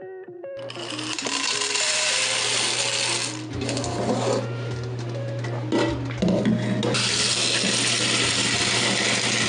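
Kitchen tap running into a stainless steel pot of soaked red kidney beans in a metal sink, rinsing them. The water eases off briefly in the middle, where the pot gives two sharp metallic knocks, then runs steadily again.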